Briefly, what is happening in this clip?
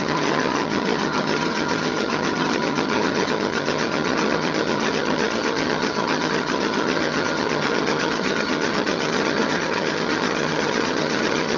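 4.1-litre Chevrolet inline-six engine running steadily on wood gas from a gasifier while it drives an alternator. A fast, even beat of firing pulses with a faint whine over it.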